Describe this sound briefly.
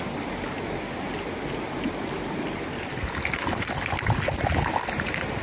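A fast mountain stream rushing, a steady watery hiss.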